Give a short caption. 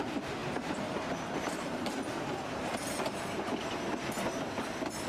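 Steam locomotive passing at close range, its exhaust chuffing in rapid, even beats amid the hiss of escaping steam, with the wheels clacking over the rails.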